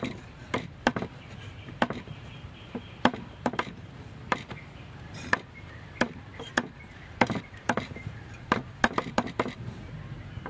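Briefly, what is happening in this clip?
A cleaver and a knife chopping raw chicken feet on a thick wooden chopping block, trimming off the claw tips: a rapid, irregular run of sharp chops from two cutters at once.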